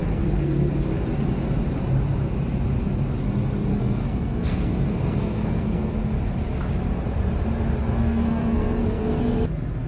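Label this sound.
traffic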